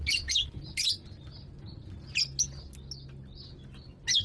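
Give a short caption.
A flock of lovebirds chirping.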